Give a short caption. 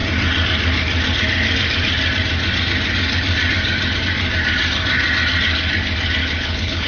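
Norfolk Southern diesel locomotive and its freight cars rolling away along the track: a steady low engine drone with wheel and rail noise over it, fading slowly as the train recedes.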